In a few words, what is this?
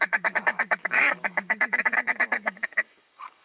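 duck call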